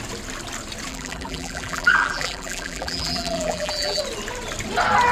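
Small garden-pond fountain jet and tile cascade splashing and trickling steadily into the water. Dog barking breaks in about four and a half seconds in, louder than the water.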